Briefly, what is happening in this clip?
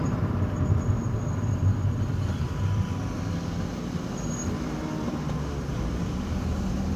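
Car engine and road noise heard from inside the cabin while driving.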